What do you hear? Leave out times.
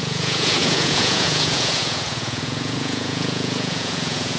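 Boat engine running with a steady low drone under the wash of small sea waves.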